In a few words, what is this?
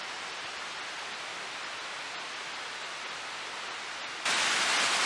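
waterfall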